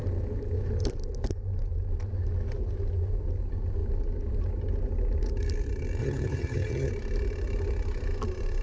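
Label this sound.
vehicle motor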